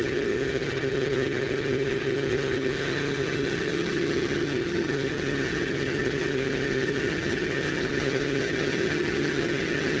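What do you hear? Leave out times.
Triumph Daytona 955i sport bike's three-cylinder engine running at a steady cruise under way, its pitch easing off and picking up a little a few times, with constant wind rush over the bike-mounted camera.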